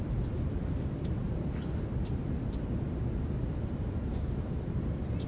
in the Ryanair plane
In the Ryanair Boeing plane traveling from Billund to Vilnius...Sennheiser Ambeo smart headset